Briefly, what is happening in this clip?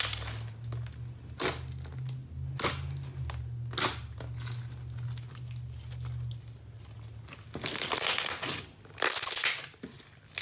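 Hands squeezing, pressing and poking a thick clear slime with fishbowl beads.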